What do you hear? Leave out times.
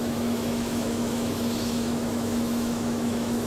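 SATA X5500 compressed-air spray gun hissing as it sprays water-based metallic base coat, over a steady low hum.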